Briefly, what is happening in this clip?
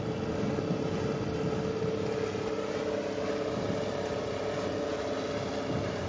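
Boat engines droning steadily.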